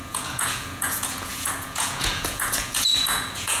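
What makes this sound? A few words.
table tennis ball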